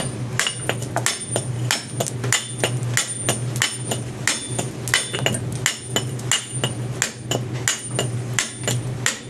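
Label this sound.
hammer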